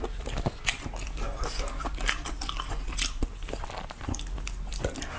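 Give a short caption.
Close-miked eating of braised soft-shell turtle: biting and chewing.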